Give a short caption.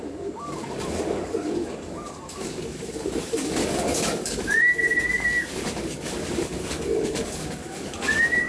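Homing pigeons cooing in their loft.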